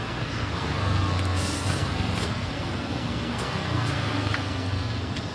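Low engine rumble of passing road traffic, swelling about a second in, with a few light clinks of a spoon and fork against a ceramic bowl.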